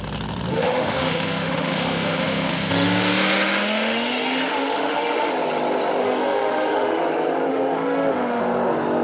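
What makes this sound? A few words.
race car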